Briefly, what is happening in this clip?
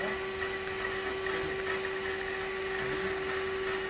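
Canister vacuum cleaner running steadily, its motor giving a constant whine over a rushing noise.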